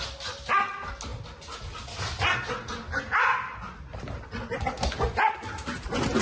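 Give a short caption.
Protection dog barking a few times while searching a house.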